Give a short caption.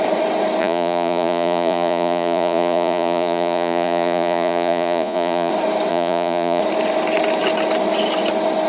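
A steady machine hum with a constant drone runs throughout. Over it, a metal spatula scrapes and taps against a clay pot as eggs and onions are stirred.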